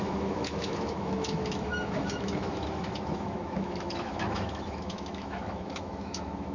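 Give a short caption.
Inside a 115 series 3000 subseries electric multiple unit near the coupler.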